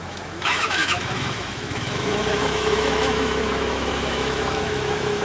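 A motor scooter's engine starting about half a second in, then running steadily at idle.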